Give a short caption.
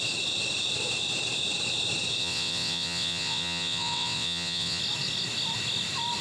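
Night chorus of crickets and other singing insects.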